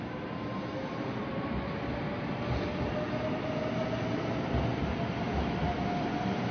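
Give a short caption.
A 500 series Shinkansen accelerating away from the platform: the electric traction-motor whine rises slowly in pitch over a rumble of wheels on rail, and both grow steadily louder as the train gathers speed.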